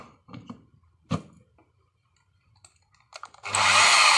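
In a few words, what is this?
electric drill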